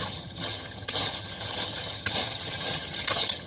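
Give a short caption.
Twigs snapping and dry leaves rustling close by as a rabbit snare is set by hand in forest scrub.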